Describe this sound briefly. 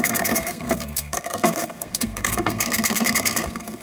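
Screwdriver undoing the T30 Torx screws that hold the electric window motor onto a BMW Z4 window regulator: a fast run of metallic clicks and rattles, with patches of low hum.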